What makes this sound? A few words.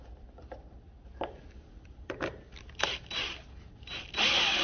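cordless screwdriver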